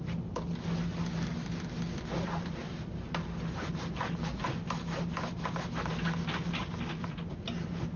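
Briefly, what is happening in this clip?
Clothes iron sliding and rubbing back and forth over fabric on an ironing board, used dry without steam, with scattered small clicks and knocks. A steady low hum runs underneath.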